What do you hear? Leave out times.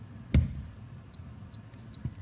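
Pin-type moisture meter driven into OSB wall sheathing.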